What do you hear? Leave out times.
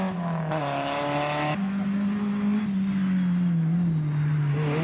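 Peugeot 206 RC rally car's 2.0-litre four-cylinder engine revving hard on gravel. Its pitch climbs and drops repeatedly as it goes through the gears and lifts off, and the sound jumps abruptly a few times between passes.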